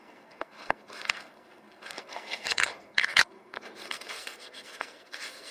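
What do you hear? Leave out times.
Handling noise.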